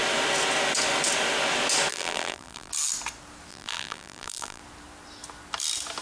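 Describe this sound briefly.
Light metal clicks and clinks from hand work on a transmission's shift linkage and bracket bolts, scattered and irregular.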